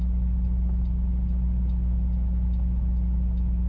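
Semi-truck diesel engine running steadily, a constant low drone heard inside the cab as the truck drives along.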